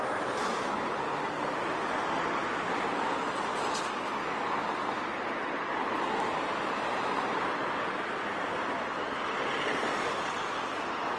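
Steady road traffic noise: a continuous, even rush of vehicles with no single engine standing out.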